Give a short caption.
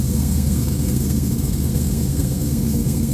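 LQ4 6.0-litre V8 with an aftermarket cam and 4-inch exhaust, idling loud just after start-up.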